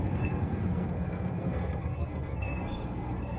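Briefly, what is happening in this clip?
2002 MCI D4000 coach's Detroit Diesel Series 60 engine running with a steady low drone.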